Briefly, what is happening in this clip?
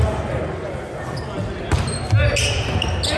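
Volleyball rally on a hardwood gym floor.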